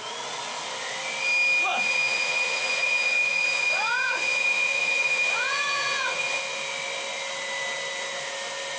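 Small electric air pump running with a steady whine as it inflates a large balloon stuffed under a T-shirt. Three short rising-and-falling squeals cut in, at about four, six and nine and a half seconds.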